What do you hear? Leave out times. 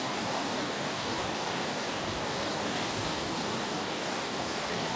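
River water running over rocks: a steady rush of flowing water.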